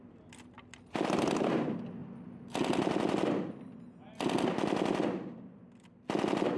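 M240B 7.62 mm belt-fed machine gun firing four short bursts about a second and a half apart, each under a second long, with the shots ringing away between bursts. The last burst cuts off abruptly.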